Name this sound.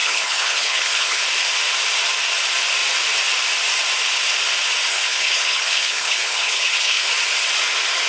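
gas torch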